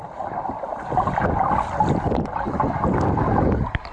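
Muffled underwater rumble of swimming-pool water heard through a submerged camera, with bubbling as air is breathed out through the nose.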